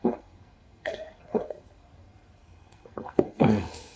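A man gulping and swallowing water from a glass in several separate swallows, close to a clip-on microphone, with a louder, noisier sound about three and a half seconds in.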